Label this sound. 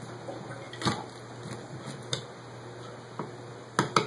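carburetor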